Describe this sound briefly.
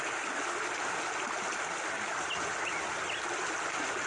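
Shallow creek running over stones, a steady rush and babble of water, with a few faint short high chirps now and then.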